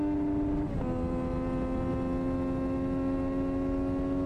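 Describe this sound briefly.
Yamaha MT-09 inline three-cylinder engine, remapped and fitted with a full exhaust system, pulling hard at full throttle toward top speed.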